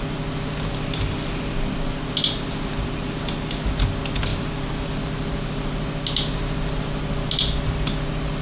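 Computer keyboard keys and mouse buttons clicking at irregular intervals, about a dozen presses, over a steady low hum.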